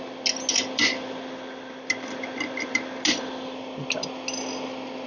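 Irregular sharp metallic clicks and clinks of soldering-station tips and small tools being handled while the soldering iron's tip is swapped. They are loudest about a second in and a little after three seconds, with a quick run of ringing clinks around four seconds.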